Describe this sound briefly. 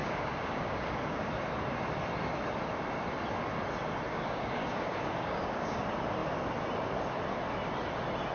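Class 805 bi-mode multiple unit approaching from a distance: a steady, even rumble that does not change.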